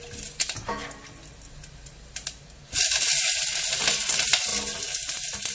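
Green chillies, curry leaves and whole spices frying in hot oil in a stainless-steel pot, stirred with a wooden spatula that knocks and scrapes against the pot. About two and a half seconds in, a loud sizzling hiss starts suddenly and keeps on.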